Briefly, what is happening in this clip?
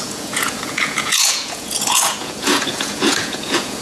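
Tortilla chips being bitten and chewed, with scattered sharp crunches.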